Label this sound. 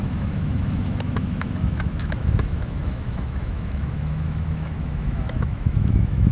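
outboard motor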